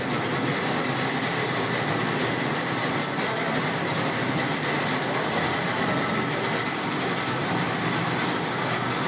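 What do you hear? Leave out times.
Borewell service truck's machinery running steadily and loudly, with a faint high whine over the noise.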